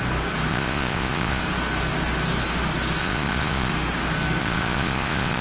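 Generators running, a steady low mechanical hum that pulses slightly, with a faint even hiss over it.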